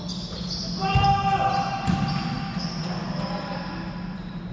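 Basketball game in play: a ball bouncing on a tiled indoor court, a few sharp knocks about one and two seconds in, with short high squeaks of sneakers and players' voices calling out.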